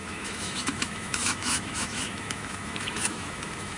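Cardstock pieces handled and pressed together by hand, soft irregular rustling and rubbing of paper with a few sharper scrapes about one and a half seconds in and again past three seconds.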